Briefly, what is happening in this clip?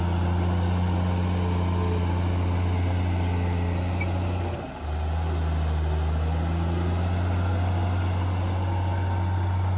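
Komatsu crawler bulldozer's diesel engine running steadily under load as the blade pushes soil, a loud low drone.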